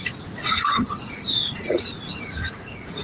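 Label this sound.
water splashing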